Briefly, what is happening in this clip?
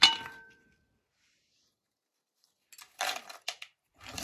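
Hand-cranked cast-metal meat grinder crunching hard biscuits, with clinks of biscuits dropping into its metal hopper.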